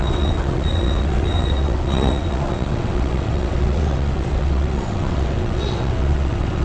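Taichung MRT train's steady low hum, heard from inside the car as it is about to pull away from the station. A faint high beep repeats for the first few seconds, and there is a sharp click near the end.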